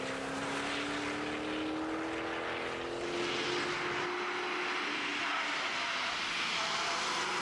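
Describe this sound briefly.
Mercedes SL500 R129's 5.0-litre M119 V8 driven hard on track.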